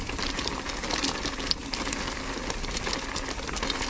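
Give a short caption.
Hardtail mountain bike riding over a dry dirt and loose-stone trail: steady tyre rolling noise, broken by frequent small rattles and knocks from the bike on the rough ground.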